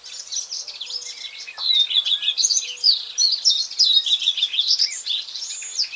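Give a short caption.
Songbirds singing.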